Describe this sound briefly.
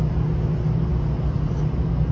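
Steady low rumble of background noise.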